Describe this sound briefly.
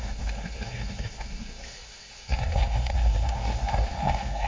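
Model train running along the track as heard by the camera riding on it: the small electric motor hums steadily over a low rumble of wheels on rail, with scattered clicks from joints and pointwork.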